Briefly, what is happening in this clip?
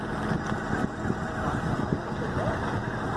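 A vehicle engine idling steadily under a constant noisy rumble, with faint voices in the background.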